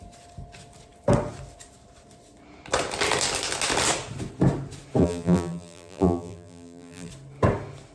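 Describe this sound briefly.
A deck of tarot cards being shuffled by hand.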